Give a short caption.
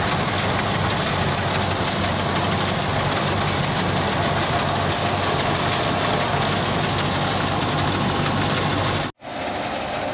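Tractor-driven wheat thresher running steadily, the engine, belts and threshing drum making a loud, continuous machine noise.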